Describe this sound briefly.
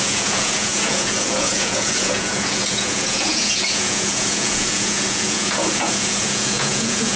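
Curry masala paste sizzling steadily in oil in a metal karahi, with a few short scrapes and taps of a metal spatula against the pan.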